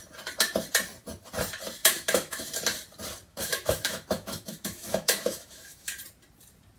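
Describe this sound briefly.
Metal spoon clinking and scraping against a glass jar as salt is measured out.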